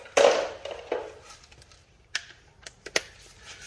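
Hand tools and fasteners being handled during work on the front suspension: a short scraping clatter about half a second in, a smaller one just after, then a few light clicks.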